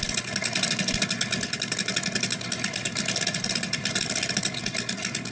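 Homemade split-flap display clattering as its flaps flip over in a rapid run of clicks while it is turned by hand. The clicking stops near the end, as the flaps settle on the final image.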